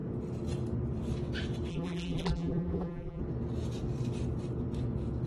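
Chef's knife slicing the ribs and seeds out of green bell pepper halves on a wooden cutting board: soft scraping cuts in two short runs, over a steady low hum.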